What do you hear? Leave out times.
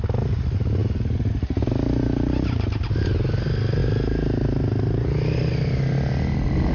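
Motorcycle engines.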